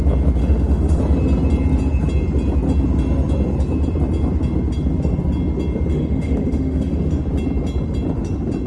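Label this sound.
freight train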